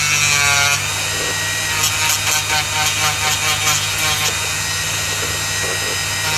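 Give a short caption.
Dremel rotary tool with a small cut-off disc running and cutting into a wooden lure body to mark the gills and mouth.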